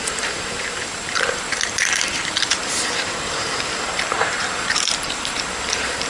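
A cat chewing and crunching food, a string of crisp little crunches and clicks, loudest in a cluster about one and a half to two and a half seconds in and again about five seconds in.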